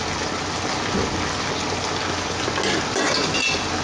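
Meat sauce sizzling steadily in a stainless steel pot. About three seconds in, a metal spoon clinks against the pot three times as pieces of meat are lifted out.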